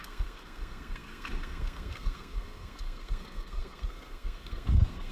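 Low, uneven buffeting noise on the microphone over faint creek water, with scattered light ticks and one heavy low thump about five seconds in.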